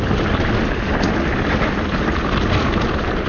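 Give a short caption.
Steady rushing ride noise from an electric mountain bike descending a downhill trail: wind and tyre roar with small rattles and clicks scattered through it.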